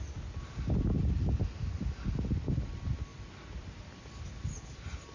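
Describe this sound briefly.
Wind buffeting a handheld microphone outdoors.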